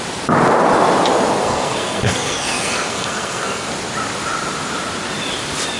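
Diesel fuel draining from the fuel filter's drain hole into a paper cup: a sudden rush that fades over about two seconds, then a single sharp knock.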